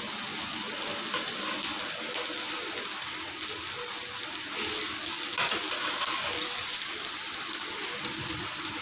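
Chicken seekh kababs sizzling in a little oil in a nonstick frying pan on low flame: a steady hiss with fine crackles. Metal tongs click sharply once about halfway through as they lift the kababs.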